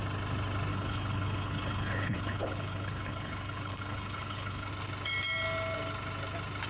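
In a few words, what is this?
pickup engine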